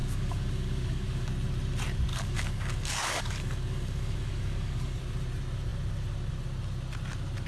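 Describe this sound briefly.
A car engine idling steadily, with a few scattered clicks and scrapes over it.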